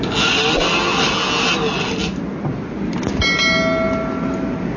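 A small electric sewing-machine motor whirring for about two seconds as its foot controller is pressed, then a click and a bell-like ding that rings out for about a second and a half.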